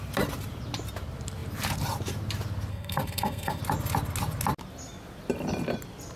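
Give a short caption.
Cleaver slicing cooked sausages on a wooden chopping board.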